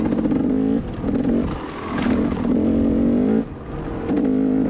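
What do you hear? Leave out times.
Dirt bike engine revving up and dropping back over and over as the throttle is worked over rocky ground.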